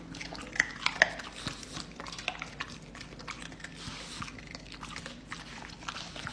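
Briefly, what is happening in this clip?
A French bulldog making quiet, irregular small clicks and smacks, the kind of mouth noises a dog makes while licking or chewing.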